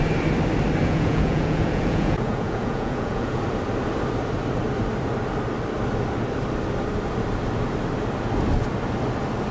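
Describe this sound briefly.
Steady road noise of a car driving at expressway speed, heard inside the cabin: a continuous rumble of tyres and engine with a faint hum that shifts pitch a couple of times.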